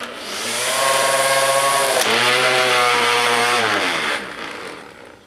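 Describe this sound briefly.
Corded electric string trimmer with a 3D-printed blade attachment switched on and spinning up to a steady whine with a rushing hiss.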